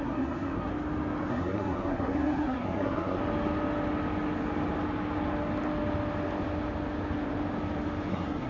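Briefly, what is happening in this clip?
Steady engine drone of a motorboat on the river, one constant hum that neither rises nor falls, over rough low wind and water noise.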